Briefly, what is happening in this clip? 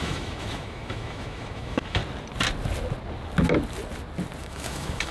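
Scattered light knocks and clicks, irregularly spaced.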